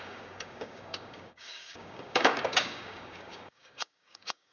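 Hand tools and metal engine parts being handled: soft scraping and rubbing with small clicks, a louder rasp about two seconds in, then a few sharp clicks with near silence between them.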